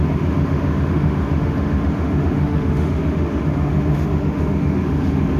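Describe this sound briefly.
Ship's engine-room machinery running, a steady deep drone with a faint constant hum above it and no change throughout.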